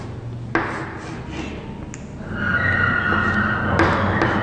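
Chalk on a blackboard while a structure is drawn: a sharp tap under a second in, then from about halfway a steady thin chalk squeak along with a couple more taps.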